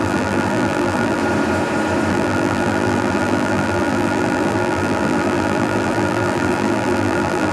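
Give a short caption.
A 1940s Brown & Sharpe horizontal milling machine running smoothly through its gears and chain drive, its vertical head turning a Wohlhaupter boring and facing head at about 250 rpm during a light facing cut. It is a steady whir with several constant whining tones and no change in speed.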